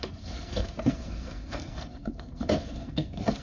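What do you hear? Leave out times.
Cardboard box being opened and handled: flaps pulled open and packaging moved about, with scattered rustles and scrapes and several sharp cardboard clicks and snaps.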